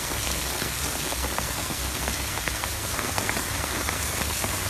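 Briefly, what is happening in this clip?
Heavy rain pouring onto a paved street and pavement: a steady, dense hiss with many small, sharp drop hits, over a low rumble.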